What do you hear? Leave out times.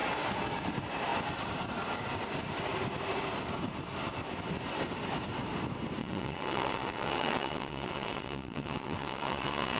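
Lockheed Martin F-22 Raptor's twin Pratt & Whitney F119 turbofans running at taxi power as the jet rolls along the taxiway: a steady jet rumble with a thin, steady whine over it.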